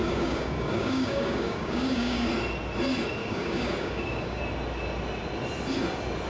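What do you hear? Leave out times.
Inside a MARTA rapid-transit rail car running along the track: a steady rumble of wheels and car body, with a few faint clicks.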